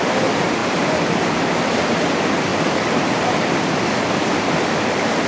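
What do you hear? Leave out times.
Steady rush of flowing river water over rocks, an even hiss without breaks.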